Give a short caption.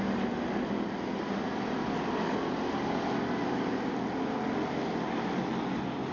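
A pack of WISSOTA Street Stock race cars at racing speed on a dirt oval, their V8 engines running together in a loud, steady din.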